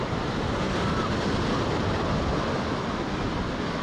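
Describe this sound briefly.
Sea surf washing onto a sandy beach.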